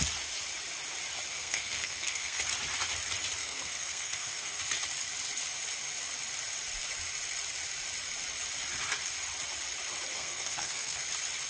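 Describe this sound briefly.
Several battery-powered Plarail toy trains running on plastic track: a steady high whir of small motors and wheels rattling over the track joints, with occasional sharp clicks and knocks.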